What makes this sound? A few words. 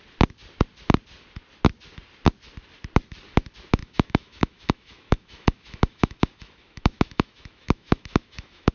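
fireworks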